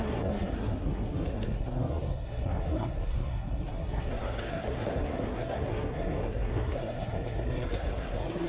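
Steady wind rumble on the microphone, mixed with the sea washing below, with a few faint ticks near the end.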